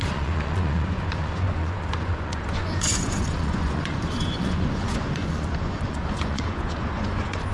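Basketball bouncing on an asphalt court, sharp knocks about once a second, over a steady low rumble.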